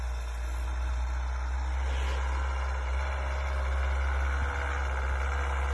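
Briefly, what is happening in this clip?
Old Land Rover Series pickup's engine running as it drives slowly through snow toward the microphone, a steady low rumble growing louder as it comes closer, its note wavering a little with the throttle.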